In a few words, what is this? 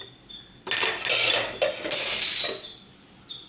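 spoon and pot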